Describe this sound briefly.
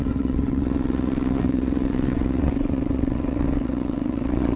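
Motorcycle engine running at a steady cruising speed, heard from on the bike with wind and road noise.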